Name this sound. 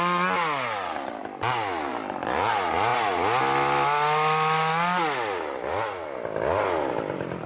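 chainsaw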